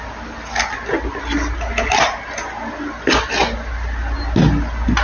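Clear plastic packaging crinkling and rustling as a cube puzzle is worked out of its bag by hand, with a few sharp clicks and taps. The loudest tap comes about four and a half seconds in.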